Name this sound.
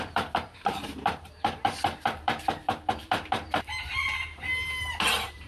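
cleaver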